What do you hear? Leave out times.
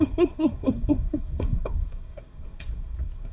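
A woman laughing.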